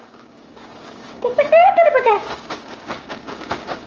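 A short burst of a woman's voice, then a clear plastic bag crinkling as it is handled: a quick run of small crackles through the second half.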